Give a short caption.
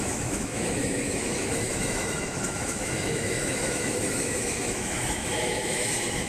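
JR East 701 series four-car electric train approaching and passing over a level crossing.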